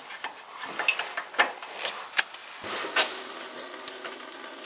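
Light metal clicks and taps as a tool turns open the radiator drain screw, then, from about three seconds in, a faint steady trickle of engine coolant running out through the drain hose into a plastic bucket.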